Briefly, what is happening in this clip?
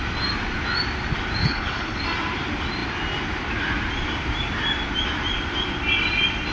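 WAP-7 electric locomotive pulling away slowly with a long passenger train, a low steady rumble, while birds chirp repeatedly over it.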